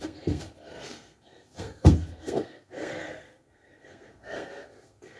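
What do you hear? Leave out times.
A man breathing hard with sharp, gasping exhalations through a burpee-and-jumping-jack exercise set, with dull thuds of feet and body on a carpeted floor.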